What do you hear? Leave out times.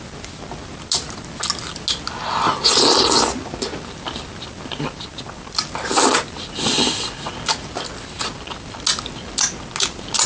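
Close-miked eating: tortilla chips dipped in chili being bitten and chewed, crunching, with many sharp wet mouth clicks and lip smacks and a few longer wet mouth sounds.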